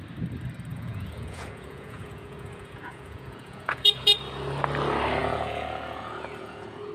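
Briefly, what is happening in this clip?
Road traffic passing a cyclist.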